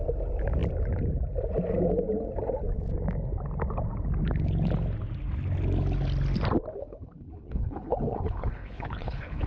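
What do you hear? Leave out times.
Muffled underwater sound picked up by a submerged action camera: a steady low rumble with bubbling and gurgling.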